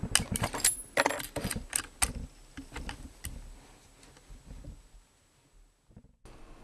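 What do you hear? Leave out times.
Marlin 336 lever-action .30-30 rifle: the echo of a shot dies away.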